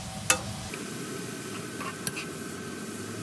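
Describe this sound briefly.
Metal spoon stirring and tossing bracken fern in a nonstick wok, knocking against the pan in a few sharp clicks.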